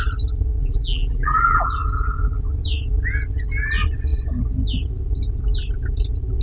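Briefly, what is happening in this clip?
Several birds chirping and singing, with many short downward-sweeping notes and a few held whistles, over a steady low rumble.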